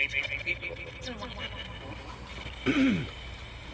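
Handheld spirit-box radio device sweeping through stations: choppy bursts of static and broken radio fragments. About three seconds in there is a louder burst with a voice-like sound that falls in pitch.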